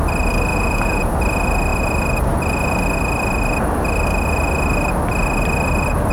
Rheinufer, Köln - Weinhähnchen (Oecanthus pellucens)
Italian tree cricket, Weinhähnchen, (Oecanthus pellucens) closeup in a bush
(Sony PCM D50)
4 August, 22:50